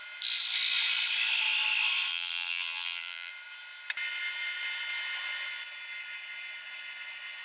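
Drill press with a sanding drum: a loud, harsh hiss from about half a second to two and a half seconds in as the drum grinds against the wood. A sharp click follows about three and a half seconds in, then the press runs on more quietly.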